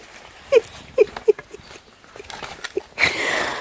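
Billy goat giving a few short, low grunts, then a breathy rush near the end.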